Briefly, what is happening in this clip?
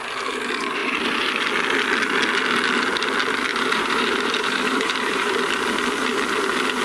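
Rotating star-roller drum with small round firework stars tumbling inside as they are rolled, a steady hissing rattle.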